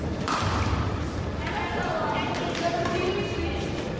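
Badminton hall sound between rallies: one sharp smack about half a second in, like a racket striking a shuttlecock, then voices carrying in the large hall.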